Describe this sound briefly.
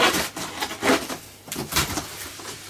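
A large cardboard box being opened: its flaps and packing tape rustling, scraping and crackling in irregular strokes.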